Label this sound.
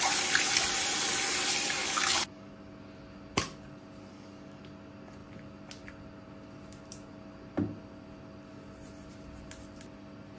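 water tap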